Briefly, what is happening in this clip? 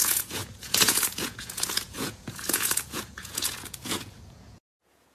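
Slime being pressed and squeezed by hand, giving a dense, irregular run of sticky clicks and pops as trapped air is squashed out.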